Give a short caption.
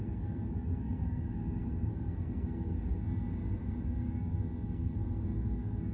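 Boeing 737-800's CFM56-7B turbofan engines at take-off thrust, heard from inside the cabin during the take-off roll.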